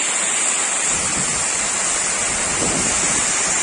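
Heavy rain pouring down steadily with a loud hiss. Strong wind gusts buffet the microphone with a low rumble from about a second in.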